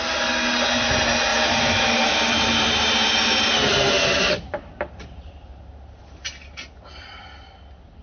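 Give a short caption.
Cordless drill driving a screw into a wooden frame: a short blip.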